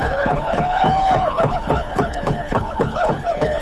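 Several men chanting in a Native American style over a steady beat of hand-held frame drums, about four strokes a second.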